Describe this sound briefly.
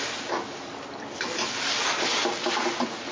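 Busy wok station: a steel ladle knocks and scrapes in a wok over a gas wok burner, in a run of quick clanks.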